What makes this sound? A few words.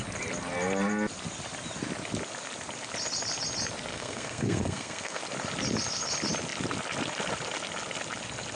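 cow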